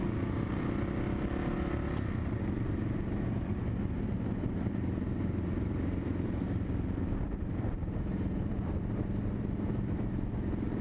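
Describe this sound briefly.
Motorcycle engine running under way, heard from the bike carrying the camera, with a steady low rumble whose pitch steps up and down a few times as the speed changes.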